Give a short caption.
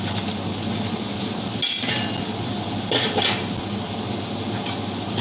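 Kitchen clatter of pots, lids and metal utensils: scattered light clinks and taps.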